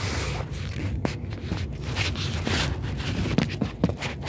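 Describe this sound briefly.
Fabric rustling and handling noise close to a phone's microphone.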